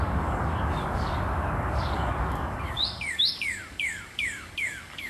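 Northern cardinal singing: clear whistled notes, two held high and then dropping, followed by a run of about five quick downward slurs, about two or three a second. Before it, a steady hiss of background noise with faint bird chirps fades out about two and a half seconds in.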